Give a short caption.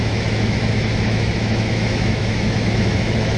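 Cessna 172's single piston engine and propeller heard from inside the cabin, a loud steady drone with a strong low hum that does not change.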